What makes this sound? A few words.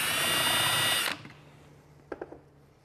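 cordless drill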